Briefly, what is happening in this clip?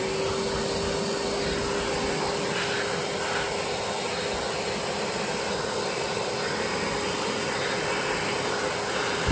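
Electric leaf blower, running off a portable power station, starting up.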